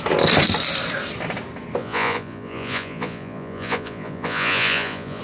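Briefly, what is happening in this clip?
Rubbing and scraping handling sounds with scattered light knocks, as plastic CD and DVD cases are moved on a desk.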